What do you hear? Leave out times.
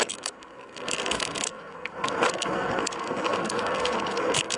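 Riding noise picked up by a bicycle-mounted camera: steady wind and road noise with frequent sharp clicks and rattles as the bike goes over the road surface.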